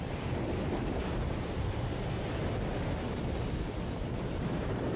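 Wind blowing across the microphone over the wash of open bay water, a steady, deep rushing noise with no distinct engine tone.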